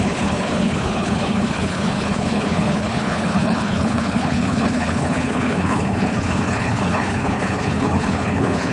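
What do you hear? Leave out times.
Hitachi ZX210 hydraulic excavator's diesel engine running steadily as the machine digs and swings its bucket.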